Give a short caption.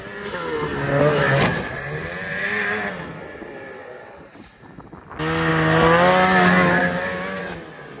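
Two-stroke snowmobile engines revving hard and falling back again and again in rising and falling pitch as the sleds ride and jump. The sound breaks off and restarts abruptly several times.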